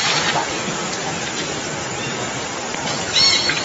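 Young macaque giving two short, high-pitched squeaks, one at the very start and another about three and a half seconds in, over a steady outdoor hiss.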